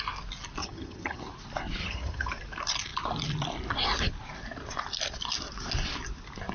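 Labradors crunching and chewing popcorn picked up off a rug: a scattered run of small, sharp crunches that grows busier and louder about halfway through.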